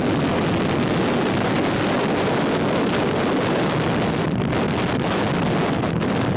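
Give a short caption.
Motorcycle riding at road speed: a loud, steady rush of wind on the microphone with the engine running underneath.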